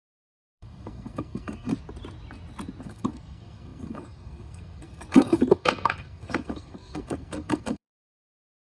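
Steel gears and shafts of a Peugeot BA10 five-speed manual transmission clunking and clinking against the case as the gear cluster is worked loose by hand: a run of irregular metal knocks with a louder burst of clanks a little past halfway. It starts about a second in and cuts off suddenly about two seconds before the end.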